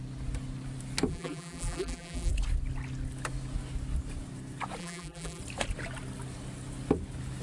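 Novacraft Prospector canoe on the water: small splashes and drips at irregular moments, about a dozen in all, over wind rumbling on the microphone and a steady low hum.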